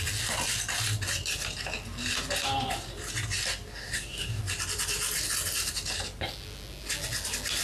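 A brush scrubbing an LED lamp's circuit board in a bowl of petrol in rapid scratchy strokes, washing off flux residue. There is a brief pause about two thirds of the way through before the scrubbing resumes.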